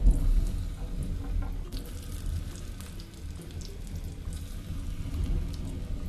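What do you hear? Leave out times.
Hot oil sizzling in a pan as batter-coated onion and potato pakoras are dropped in to deep-fry, with scattered pops over a steady low rumble.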